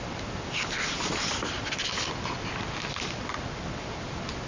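Pages of a hardcover picture book being turned and smoothed flat by hand: a few short papery rustles starting about half a second in.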